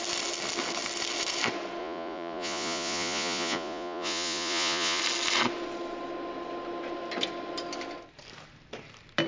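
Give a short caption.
Stick welding along the edges of a stack of steel plates, joining them into a billet for Damascus steel: the arc crackles and hisses in several long runs, with sharp knocks between them, over the steady hum of the welding machine.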